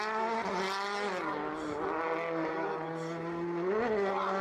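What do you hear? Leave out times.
Rally cars' engines at high revs as they pass on the stage, in back-to-back clips: the pitch holds steady, drops sharply and climbs again with gear changes and lifts.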